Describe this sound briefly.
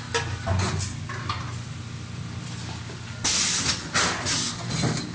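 Dolzan D150 vertical form-fill-seal packaging machine running: a steady low hum under irregular short hisses of air.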